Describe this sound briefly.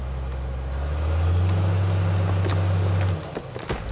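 Diesel engine of a Caterpillar wheeled skidder revving hard under load in two long surges, dropping back between them, as it pushes a partly cut oak trunk over.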